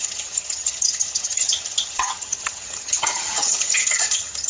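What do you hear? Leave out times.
Hot oil sizzling steadily around boiled eggs frying in an aluminium pressure-cooker pan, with scattered light clinks and scrapes of a perforated steel skimmer against the pan as the eggs are lifted out.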